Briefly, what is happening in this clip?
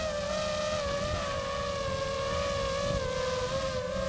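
DJI FPV quadcopter drone's motors and propellers whining, the pitch wavering up and down with throttle changes, over a low rumbling noise.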